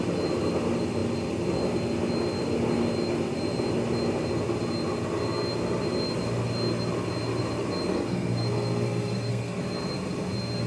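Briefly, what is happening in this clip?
Rubber-processing machinery running steadily: a continuous mechanical rumble with a low hum that drops out briefly now and then, and a faint high whine.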